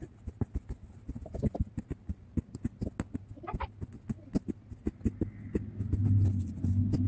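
Punch needle pushing yarn through fabric held taut in an embroidery hoop: soft, irregular taps and clicks, several a second. A low hum comes in for the last two seconds.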